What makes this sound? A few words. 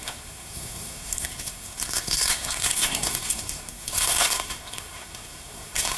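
card pack wrapper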